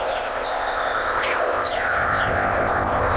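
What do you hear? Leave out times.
Birds chirping, whistling and trilling all round.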